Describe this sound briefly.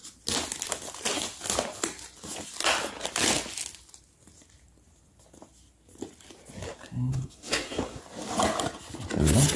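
Clear plastic wrap on a cardboard product box being slit with a utility knife and pulled off, crinkling and tearing in several bursts.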